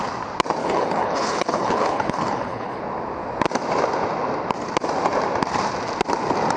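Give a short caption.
Aerial fireworks bursting in rapid, continuous succession: a dense crackling and popping with many sharp bangs, unbroken throughout.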